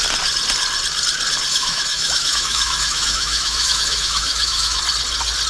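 Fishing reel being wound in steadily, its gears and rotor giving a continuous fine ticking whirr as a small fish on the line is retrieved.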